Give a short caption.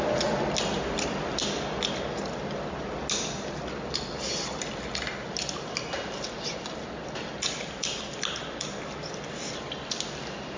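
Close-miked eating of fried fish by hand: mouth clicks, lip smacks and chewing in many short sharp ticks, with a few short breathy hisses.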